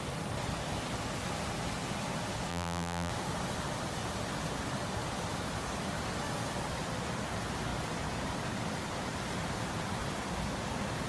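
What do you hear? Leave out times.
Water pouring over a low river weir: a steady, even rush of white water.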